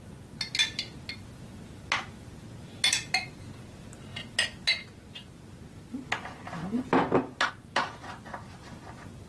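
A metal spoon clinking and scraping against a metal baking pan and a glass sauce jar while marinara is spread over pizza dough: irregular sharp clinks, about a dozen, the loudest a little past the middle.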